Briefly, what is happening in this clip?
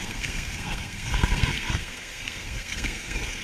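Dog sled moving along a snowy trail: a steady hiss of the runners sliding over snow.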